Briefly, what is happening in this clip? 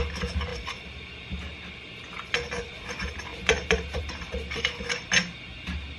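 Irregular metallic scraping and clicking of a tool worked up and down inside a dismantled pit bike rear shock absorber body, with a few sharper knocks along the way.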